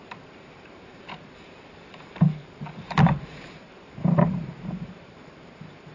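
A few sharp knocks and bumps on a kayak as the angler handles a small caught fish, rod and line: one knock about two seconds in, the loudest a second later, then a short cluster of bumps.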